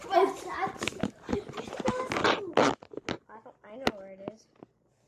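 Children's voices with a few sharp knocks about halfway through, then the sound cuts out to dead silence for most of the last second.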